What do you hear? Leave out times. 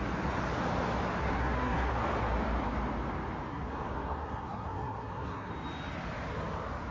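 Road traffic passing close by.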